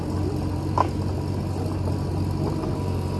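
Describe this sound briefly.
Mini excavator's diesel engine running steadily.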